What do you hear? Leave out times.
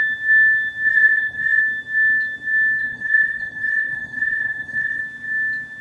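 Metal tone bar on a wooden resonator block, a single-note chime tuned to A, ringing on after being struck as one clear high tone.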